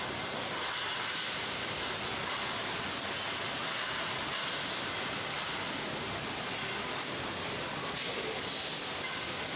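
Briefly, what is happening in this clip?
Automated T8 LED tube silicone-dispensing line running: a steady, loud machinery noise of conveyor and pneumatic heads.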